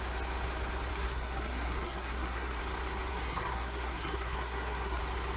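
Crane truck's engine running steadily, an even low hum that does not change.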